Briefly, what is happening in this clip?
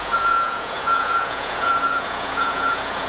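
Heavy diesel equipment running steadily.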